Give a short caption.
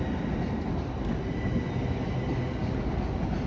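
Southeastern Class 395 electric multiple unit pulling out past the platform: its traction motors whine, rising in pitch as it accelerates, over a steady rumble of wheels on rail with some clicking over joints.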